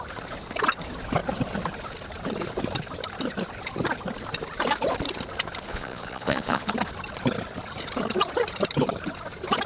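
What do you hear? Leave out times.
Forks clinking and scraping on plates during a meal, with low voices at the table.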